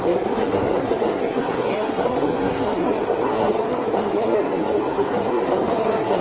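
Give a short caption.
R62 subway train running through a tunnel, heard from inside the car.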